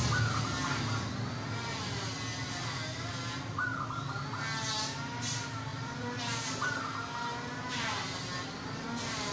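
Zebra doves (perkutut) cooing in phrases about every three seconds, each opening with a short high note and running into a wavering, trilled coo.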